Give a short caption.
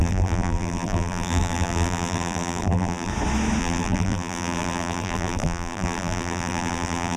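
Rear-loader garbage truck's diesel engine running at idle while its cart tippers lift and empty wheeled plastic carts into the hopper, with repeated knocks and clatter of the carts against the tipper and hopper.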